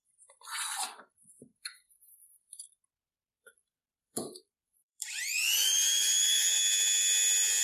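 A Dremel-type rotary tool with a thin cut-off disc: small clicks and handling noises as the disc is fitted and the collet tightened, then about five seconds in the motor switches on, its whine rising quickly in pitch and settling into a steady high whine. Near the end the spinning disc touches the iron's handle with a short grinding jolt.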